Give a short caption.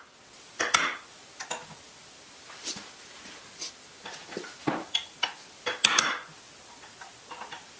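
A claw hammer striking a punch to drive a new front sight into the dovetail of a Sig P320 pistol slide: metal-on-metal taps.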